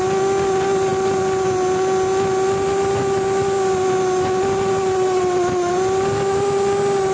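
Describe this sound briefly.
Motors and propellers of a small long-range FPV quadcopter (Flywoo Explorer LR 4), recorded on board, whining steadily.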